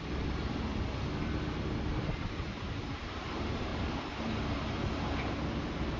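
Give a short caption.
Heavy diesel excavator engine running steadily, with a deep rumble and a steady engine hum.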